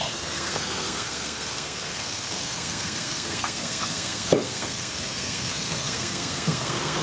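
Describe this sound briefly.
Food frying in a wok over a gas burner: a steady hiss with a few short, sharp clicks.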